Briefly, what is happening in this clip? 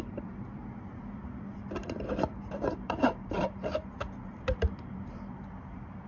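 Screw lid being put on and twisted shut on a glass jar: a few clicks.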